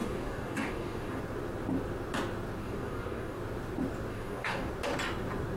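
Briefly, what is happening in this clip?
Wooden stacking-toy rings and peg knocking together in a scatter of about eight sharp clacks, over a steady low background hum.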